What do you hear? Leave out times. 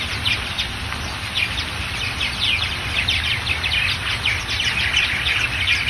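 A flock of purple martins chirping and chattering in several bouts of rapid calls, over a steady low background hiss.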